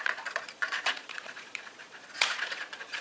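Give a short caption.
Plastic and cardboard packaging of a Speck CandyShell iPhone case crinkling, crackling and clicking as it is opened by hand, with a run of irregular sharp clicks throughout: the case is pulled from its box and out of a clear plastic wrapper.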